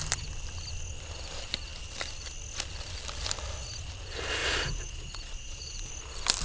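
Insects chirping steadily in the field, with small crackles and one short rustle of dry corn stalks and leaves about four and a half seconds in as a deer is dragged over the stubble.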